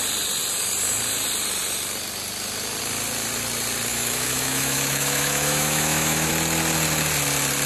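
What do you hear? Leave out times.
LEGO vacuum engine running up to high speed.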